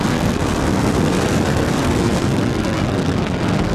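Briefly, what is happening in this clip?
E-flite PT-17 radio-controlled model biplane in flight, heard from its onboard camera: a steady rush of wind over the microphone, with the electric motor and propeller humming underneath. The hum's pitch shifts a few times.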